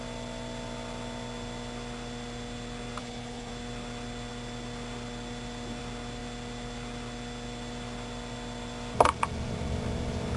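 Steady electrical hum from the ballast running a lit 70-watt high-pressure sodium lamp, with a few brief rustling knocks about eight and a half seconds in.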